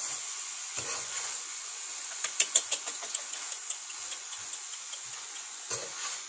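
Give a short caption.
Food sizzling in a frying pan on a portable gas stove: a steady hiss, with the occasional knock of a metal spatula against the pan.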